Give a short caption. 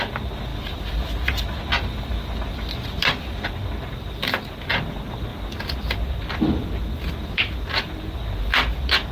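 Kitchen knife slicing a red onion on a plastic chopping board: sharp, irregular knocks as the blade strikes the board, about ten in all.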